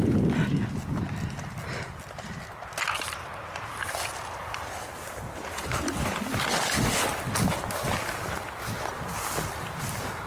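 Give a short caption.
Airsoft electric rifle firing full-auto bursts, each a buzzing rattle.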